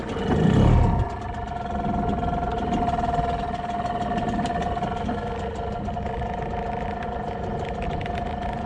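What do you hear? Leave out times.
A small fishing boat's motor running steadily at a constant pitch, over low wind and water rumble.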